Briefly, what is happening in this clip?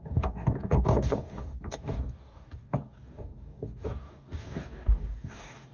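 Handling noise from reaching into the cabinet under the cooktop to plug its power back in: scattered knocks, clicks and rustles.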